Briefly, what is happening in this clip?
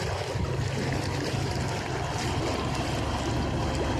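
Floodwater trickling and lapping.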